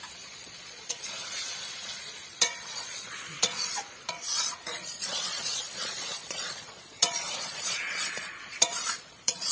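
A metal spatula stirring a sizzling paneer curry in a metal kadai: irregular scrapes and knocks against the pan, some leaving a short ring, over a steady sizzle.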